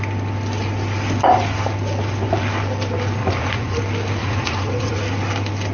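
A hand kneads and squeezes a crumbly ground-walnut dough in a glass bowl, with a soft scraping of dough against the glass. There is one sharp knock against the bowl about a second in, then a few lighter taps, over a steady low hum.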